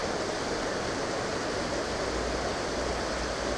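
Creek water rushing over a rock ledge and through a riffle: a steady rushing noise that cuts off suddenly near the end.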